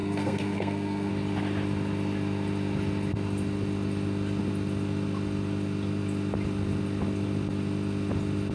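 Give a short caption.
A low, steady hum made of several held tones, like a mains-powered appliance running, with a few light clicks and taps scattered through it.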